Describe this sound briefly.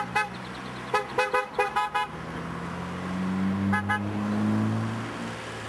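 A convoy of Opel cars approaches and passes.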